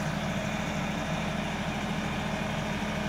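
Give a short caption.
Kioti NX6010 compact tractor's diesel engine running steadily at low speed while carrying a heavy load, growing gradually louder.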